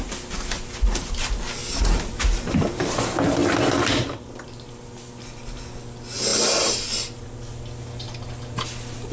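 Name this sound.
dishwasher rack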